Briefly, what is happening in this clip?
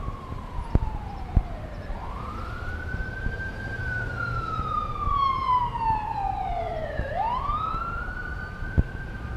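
Emergency vehicle siren on a slow wail.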